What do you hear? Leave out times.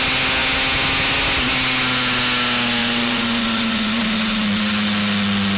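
Two-stroke single-cylinder engine of a Honda CR race bike with a 327cc TRX 250R motor, at high revs, with wind rush.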